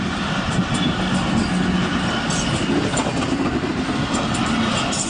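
Pakistan Railways passenger coaches rolling past close by at speed: a steady rumble of steel wheels on the rails, with repeated clicks and one sharp knock about half a second in.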